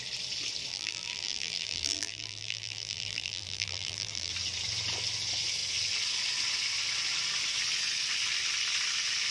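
Tilapia deep-frying in hot oil: a steady sizzle, with a single knock about two seconds in.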